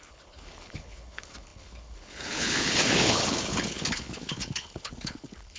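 Handling noise on dry grass and straw as the camera is set down and an old box spring is lifted off the ground: scattered knocks and crackles, with a loud rustling scrape of about two seconds in the middle.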